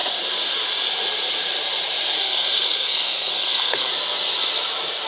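A steady, high-pitched insect buzz from the surrounding forest swells in just after the start and fades near the end. A single faint click comes about three and a half seconds in.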